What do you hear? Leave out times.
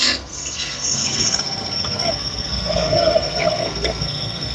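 MN99s 1/12-scale RC crawler driving through a shallow stream: its small electric motor and gears whining under water splashing around the wheels.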